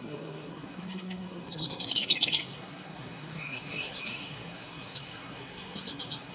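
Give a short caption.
Small birds chirping.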